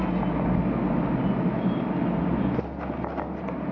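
Steady, loud background noise with a low hum, like machinery or traffic running. It eases slightly about three seconds in, with one short knock.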